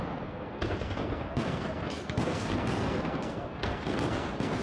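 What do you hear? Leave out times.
New Year's fireworks going off in a dense barrage.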